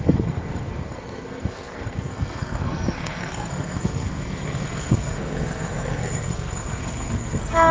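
Class 37 diesel locomotive approaching at a distance, a low rumble slowly building. About a second before the end its two-tone horn sounds loudly, one note and then the other, held.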